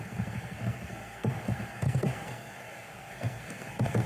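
A few quiet clicks and taps at a computer, keys and mouse buttons, in small clusters about one and a half seconds in, around two seconds, and near the end, as the form's fields are filled in.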